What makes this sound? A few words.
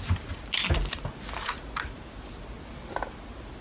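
pouring liquid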